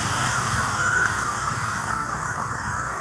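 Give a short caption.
Steady street noise of motor vehicle engines running, a low hum under a constant hiss.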